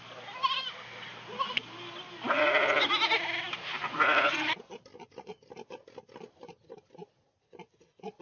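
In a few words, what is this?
wild boar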